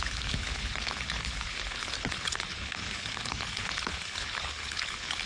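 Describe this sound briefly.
Rain falling on an umbrella: a steady hiss with frequent sharp hits of single drops.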